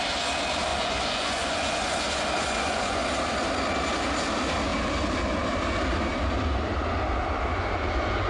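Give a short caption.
Airbus A320-200 jet engines at high thrust on the take-off roll, a steady loud roar.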